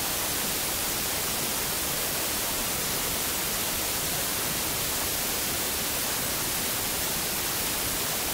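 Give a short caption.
Loud, steady static hiss of white noise on the audio track, with no program sound coming through. It cuts in abruptly and cuts out abruptly.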